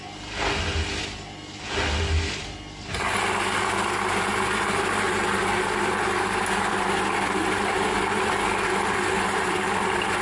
Waschmaschine-Rhytmus
Recording a washing machine in the wash cycle
drain, flow, water